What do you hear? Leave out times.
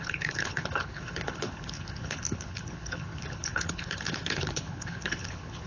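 Cats chewing dry kibble from bowls, an irregular run of small crunches that keeps going for most of the stretch.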